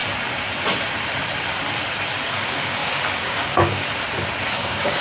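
Grated carrots with ghee and sugar sizzling steadily in a pan over a gas flame as powdered milk is tipped in and stirred with a wooden spatula. A single sharp knock a little under four seconds in is the loudest sound.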